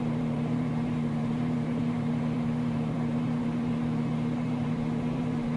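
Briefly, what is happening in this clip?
Microwave oven running: a steady, unchanging low hum.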